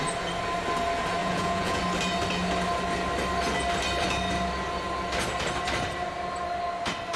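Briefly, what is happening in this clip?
Class 66 diesel locomotive passing, its two-stroke V12 engine running under a steady whine.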